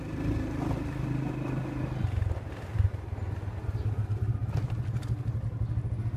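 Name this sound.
motorcycle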